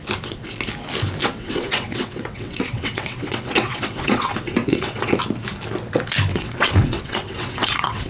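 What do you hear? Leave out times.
Close-miked eating: a crisp hash brown patty with melted cheese being torn, bitten and chewed, with many small crunches and wet mouth clicks.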